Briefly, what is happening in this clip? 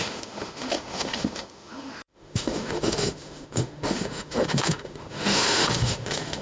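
Cardboard shipping box being opened and handled: flaps rustling and scraping.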